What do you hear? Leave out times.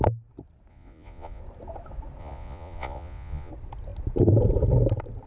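Muffled underwater sound through a GoPro's waterproof housing: a low rumbling wash of moving water that swells and fades, with scattered small clicks and crackles.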